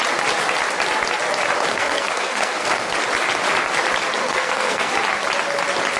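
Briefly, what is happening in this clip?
Audience applauding steadily: dense, even hand-clapping.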